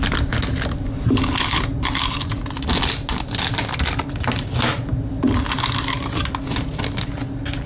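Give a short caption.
Shiny plastic wrappers crinkling and rustling as they are handled.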